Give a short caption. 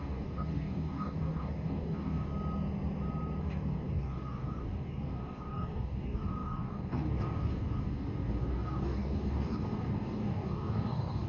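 Diesel engines of a Mack LE garbage truck and a wheel loader running.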